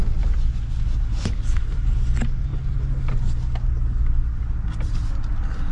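Car driving with its engine running steadily, a low hum, with scattered knocks and rattles over it.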